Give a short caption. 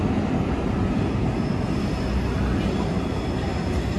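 Steady city street noise: a constant low rumble of traffic.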